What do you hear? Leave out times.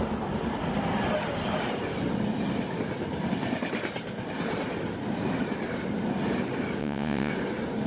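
Locomotive-hauled Intercity train passing through the station at speed close by, its wheels clattering rhythmically over the rail joints.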